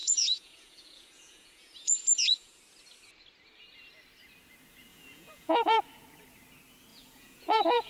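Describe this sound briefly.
A run of different bird calls, one kind after another: a few short sharp calls.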